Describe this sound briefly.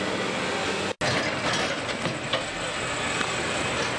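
Liebherr R976 crawler excavator working: its diesel engine runs steadily under load with a high hydraulic whine, while the bucket digs through broken rock and dumps it into a dump truck's steel bed with rattling and clattering of stone.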